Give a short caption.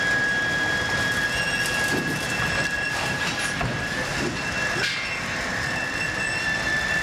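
Steam-driven sawmill machinery running steadily, with a constant high-pitched whine over a mechanical rumble. A few knocks come as a log is rolled and set on the carriage with cant hooks.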